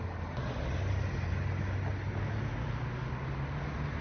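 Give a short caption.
Ferrari 488's twin-turbo V8 driving past at city speed, its steady engine note loudest as the car goes by and stepping down in pitch just after. The rush of other passing traffic runs underneath.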